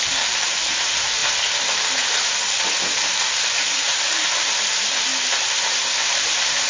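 Thin ribeye steak frying in olive oil in a frying pan, a steady sizzle of hot fat.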